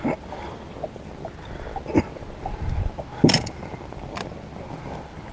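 A few light knocks and clatters of a landed fish and gear being handled on a small boat's deck, the loudest about three and a half seconds in, over a faint steady background.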